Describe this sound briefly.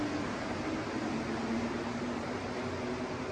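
A rubber-tyred Montreal Metro train running past the platform: a loud, steady rumble and rush of air with a low humming tone that drifts slightly in pitch.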